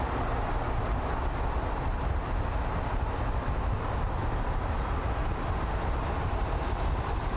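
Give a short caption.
Porsche 911 Speedster (997)'s 3.8-litre flat-six running at speed, mixed with road and wind noise.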